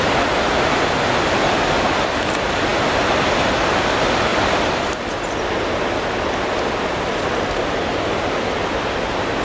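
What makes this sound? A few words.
creek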